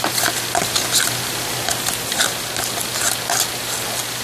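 Panini Prizm trading cards being slid one by one through the hands: faint rustles and light clicks as each card passes, with a few sharper ticks.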